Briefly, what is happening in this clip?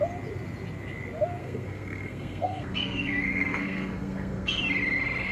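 Bird calls in three stretches. First come short rising call notes.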